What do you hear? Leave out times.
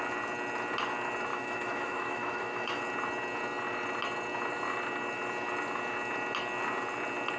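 Grizzly G0768 benchtop lathe running steadily with its motor's hum and high whine, turning a metal gas cylinder.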